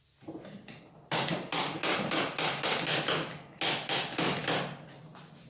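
Small hammer tapping a metal pin into the aluminium suspension parts of a large RC truck. The strikes come in two quick runs, about four a second, with a short pause between.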